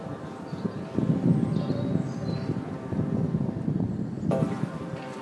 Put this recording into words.
I record a sound under this bridge which is the place where I will instal my new project about white noise.